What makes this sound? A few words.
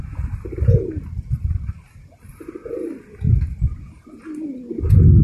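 pigeon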